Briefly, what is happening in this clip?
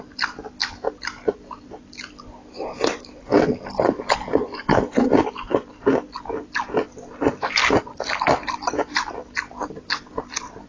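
Close-miked eating sounds: a person chewing and biting raw cucumber and spicy instant noodles, in quick wet crunches and mouth clicks that come in irregular busy spells. A faint steady hum sits underneath.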